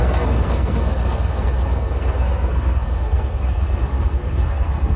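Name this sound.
passenger train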